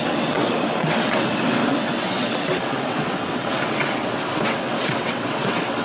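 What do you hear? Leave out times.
A long metal spoon stirring cooked grain in a large aluminium cooking pot, knocking and scraping against the pot's wall at irregular intervals over a steady hiss.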